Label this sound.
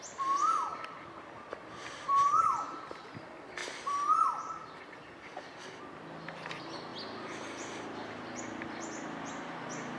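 bird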